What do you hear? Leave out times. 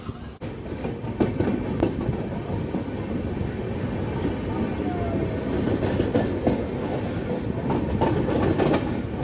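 Passenger train coach running along the track, wheels clicking over the rail joints with a steady rumble, heard from the coach doorway.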